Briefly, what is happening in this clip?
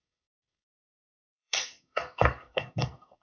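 Bursts of sharp crackling and clicking as a plastic tool is worked around the edge of a cured fiberglass layup. This is the aluminum tape underneath starting to release from the part, not the fiberglass cracking.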